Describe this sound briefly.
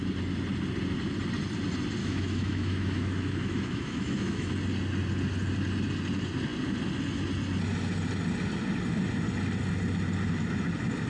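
Kubota DC-70 rice combine harvester's diesel engine and threshing machinery running steadily while harvesting, heard from across the field as a continuous drone.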